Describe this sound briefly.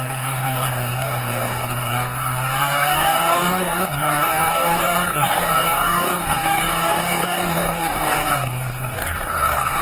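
Shifter kart's two-stroke engine running with a steady low pitch that rises a little and wavers.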